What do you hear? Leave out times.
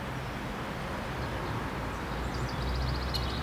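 Small birds chirping, with short rapid calls repeated several times, over a steady low background rumble.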